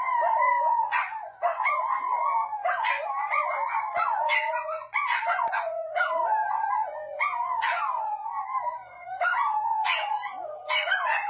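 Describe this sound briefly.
Small dogs howling: long, wavering howls that slide up and down in pitch, often several voices overlapping.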